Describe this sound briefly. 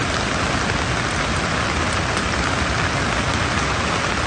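Steady rain falling, an even hiss with a few sharp ticks scattered through it.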